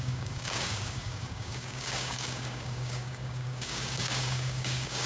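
Leafy cut tree branches rustling and footsteps on dry leaf litter and twigs, with a few sharp crunches.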